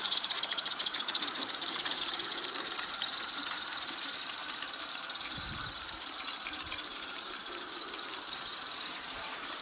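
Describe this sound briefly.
Small Roundhouse live steam garden-railway locomotive running, a steady steam hiss with rapid chuffing.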